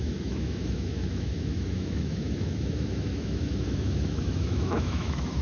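Hot tub jets running: a steady low rumble of churning, bubbling water, with a brief faint sound near the end.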